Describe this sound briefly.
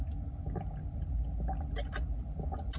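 A man drinking from a plastic sports-drink bottle.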